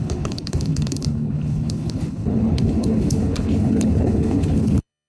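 Fingers peeling and tearing the seal of a small plastic toy ball and handling its plastic shell, giving a run of crinkles, scratches and sharp clicks. The sound drops out briefly near the end.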